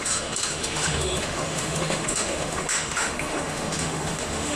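Chicken curry simmering in a pot: a steady bubbling hiss with scattered sharp pops and clicks.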